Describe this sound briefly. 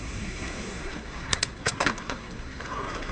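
Mountain bike riding down a dirt forest trail: tyre roll and wind rumble on the camera.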